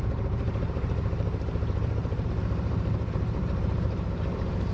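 Small boat outboard motor running steadily at low trolling speed.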